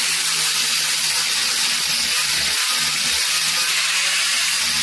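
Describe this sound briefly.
Rotary tool with a sanding drum grinding a leaf-spring steel knife handle in quick repeated strokes. After a short break, a drill spins up with a rising whine and runs steadily, boring into the steel.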